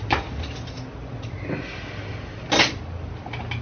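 A few faint knocks and handling sounds, with one short louder bump or swish about two and three-quarter seconds in, over a low steady hum in a small tiled bathroom.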